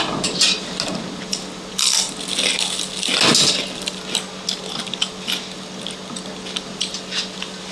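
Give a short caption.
Close-up sounds of a person eating: chewing with crisp crunching bites and small mouth clicks.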